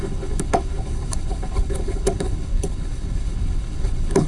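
Small clicks and ticks of a screwdriver tip and a smartphone's plastic housing being handled while tiny screws are taken out, with one louder knock near the end, over a steady low rumble.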